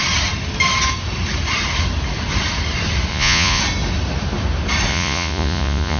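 Freight train cars (covered hoppers and open hoppers) rolling past: a steady low rumble of wheels on rail, with repeated surges of hiss as the cars go by. A brief high squeal comes about a second in.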